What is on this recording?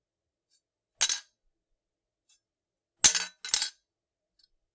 Sound effects > Objects / House appliances
tin can lid
Picking up and dropping a metal lid of a tin can on a countertop multiple times.